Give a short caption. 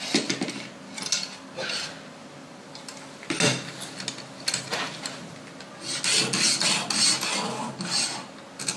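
Metal clicks from a fixed-angle knife sharpener's clamp and guide rod being handled.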